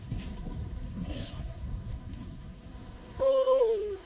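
A low rumbling noise, then near the end a loud, drawn-out high vocal sound from a person, held for about half a second and falling slightly in pitch.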